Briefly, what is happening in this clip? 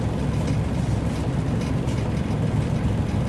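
Scania L94UB bus engine and ZF gearbox heard from inside the passenger saloon while the bus is under way, with road and body noise.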